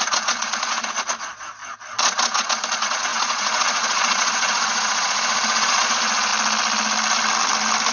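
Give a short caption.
Small brushed DC motor running, turning the drive shaft, differential gears and wheels of a homemade model truck chassis: a steady whirring buzz.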